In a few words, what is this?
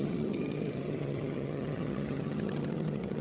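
scooter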